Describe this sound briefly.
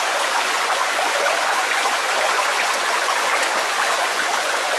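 Dulas Brook, a small hill stream, running and trickling steadily.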